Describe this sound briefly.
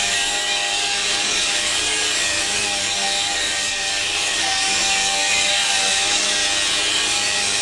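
Hand-held hydraulic stone profiling machine (Oma System Auctor CP99) with a diamond profile wheel.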